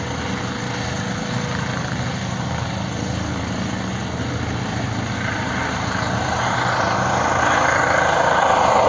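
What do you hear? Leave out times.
Eurocopter EC135 helicopter's turbines and rotor blades running as it lifts off the field and climbs away.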